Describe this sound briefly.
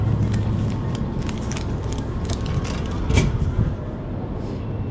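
Outdoor street noise: a steady low vehicle hum under a run of small clicks and rustles.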